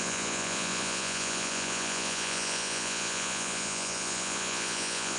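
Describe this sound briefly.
Pressure washer running steadily: a constant pump hum under the hiss of the high-pressure water jet blasting dirt off the hull of an upturned Ram-X 15 canoe.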